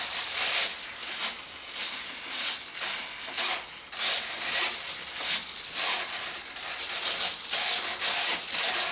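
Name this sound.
servo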